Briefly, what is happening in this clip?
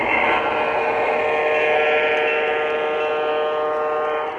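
Horn of an MTH Proto-Sound 2 Union Pacific gas turbine locomotive model sounding a series of blasts.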